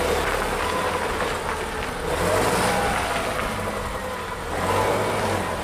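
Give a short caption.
Subaru Outback wagon driving on a gravel road, heard from inside the cabin.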